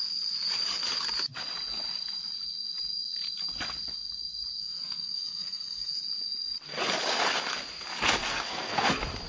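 A steady, high-pitched insect drone with scattered rustling and crackling in dry leaf litter. About seven seconds in, the rustling and crunching become much louder and denser.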